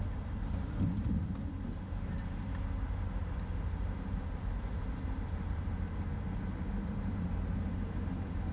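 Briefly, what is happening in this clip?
Heavy diesel engines running steadily: a CAT log loader working its grapple beside an idling Kenworth T800 log truck.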